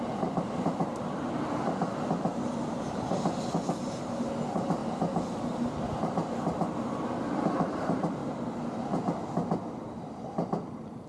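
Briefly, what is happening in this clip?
An N700A Shinkansen train rolling past at crawling speed, slowed for snow, with its wheels clacking over the track in an uneven rhythm over a steady hum.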